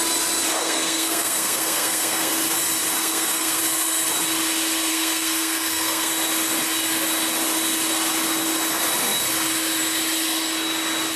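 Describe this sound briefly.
60-volt cordless electric leaf blower running on its turbo setting: a steady motor whine over rushing air.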